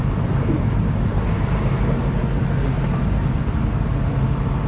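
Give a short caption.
Heavy diesel earthmoving machinery running steadily.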